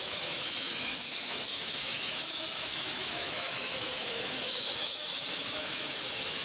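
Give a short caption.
Steady rushing hiss of aviary background noise, with short, faint, high bird chirps now and then.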